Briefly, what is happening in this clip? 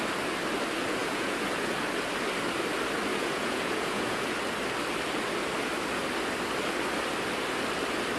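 Steady rush of a shallow mountain river flowing over a gravel bed.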